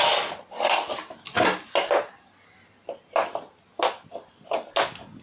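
Wooden toy train track pieces being handled on a laminate floor: a short scrape at the start, then a string of irregular wooden knocks and clacks as pieces are picked up and set down.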